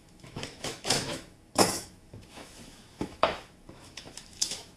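Handling noises: a series of short knocks, clatters and rustles as a roll of tape and a pair of scissors are picked up and set down on a board. The loudest comes about two seconds in.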